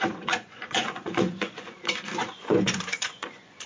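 Irregular clicks and knocks of a screwdriver and gloved hands against an LCD monitor's sheet-metal chassis and plastic housing during dismantling, with a heavier knock near the three-quarter mark.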